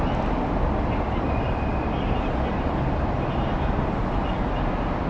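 Steady low urban background rumble, with a few faint, short high-pitched tones now and then.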